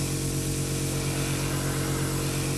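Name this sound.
airbrush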